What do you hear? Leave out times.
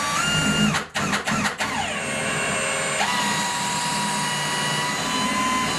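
Milwaukee Fuel cordless drill running a countersink bit into a bathtub's mounting flange.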